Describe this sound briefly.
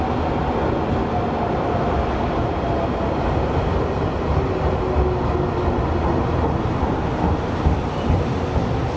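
A JR Shikoku limited express train arriving at a station platform.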